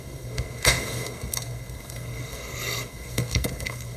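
Handling noise from a small black plastic USB aquarium air pump turned over in the hands: one sharp click about half a second in, then lighter clicks and rustling near the end as its cable is unwound.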